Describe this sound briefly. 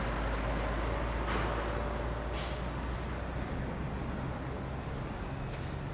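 Heavy truck's diesel engine running with a steady low rumble, with a few short hisses of compressed air.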